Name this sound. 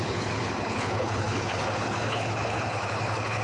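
diesel train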